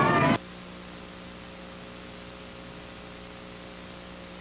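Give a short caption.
Steady electrical mains hum, a constant buzz of many even tones, in place of the missing interview sound.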